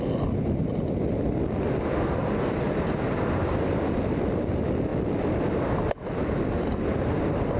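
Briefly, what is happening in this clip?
Wind rushing hard over the microphone of a camera mounted on a hang glider in flight: a loud, steady, low-pitched rush.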